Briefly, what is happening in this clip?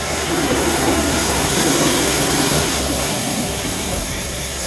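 A motor vehicle's engine running past.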